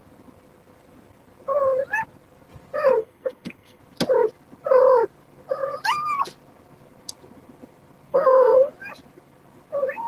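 A cat meowing repeatedly: about seven drawn-out calls, each rising and falling in pitch, starting about one and a half seconds in and coming roughly every second or so.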